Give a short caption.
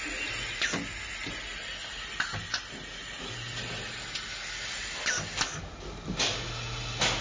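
Compressed-air hiss from the vacuum pick-up of a pneumatic barcode-label applicator.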